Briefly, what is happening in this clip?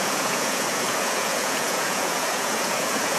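Creek water rushing over a rocky riffle: a steady, unbroken rush of flowing water.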